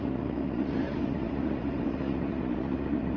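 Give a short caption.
Mercedes-Benz Citaro Facelift city bus engine idling steadily at a stop.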